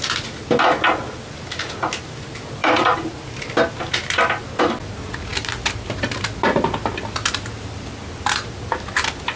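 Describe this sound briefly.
Wild mushrooms being trimmed and peeled by hand with small knives, giving irregular clicks, snaps and short scrapes, a few sharper than the rest, as pieces fall into a perforated metal tray.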